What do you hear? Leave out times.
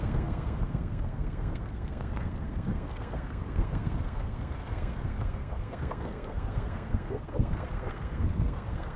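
Wind buffeting the microphone: a loud, steady rumbling noise heaviest in the low end.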